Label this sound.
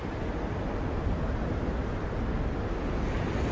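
sea waves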